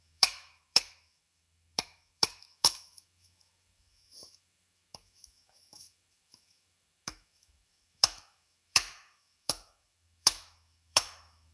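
Hatchet chopping a block of dry dead cedar, splitting and shaping it into a bow-drill hearth board. About a dozen sharp chops at uneven spacing, with a few lighter taps in the middle.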